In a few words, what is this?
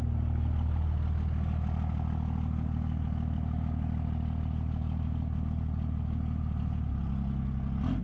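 diesel truck engine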